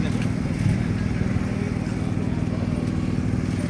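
Small engine of a portable fire pump running steadily at a constant speed, giving an even low hum.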